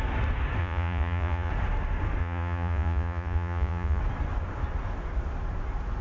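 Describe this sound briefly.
Boeing 737-8 MAX's CFM LEAP-1B turbofan engines running at high power as the jet rolls down the runway. A loud, steady rumble with a faint fan whine.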